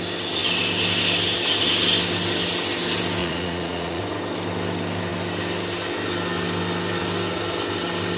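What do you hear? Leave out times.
Pegas fine-cut bandsaw running with a steady motor hum while its thin blade cuts through a block of squared wood.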